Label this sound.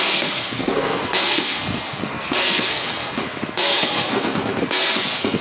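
fuel injector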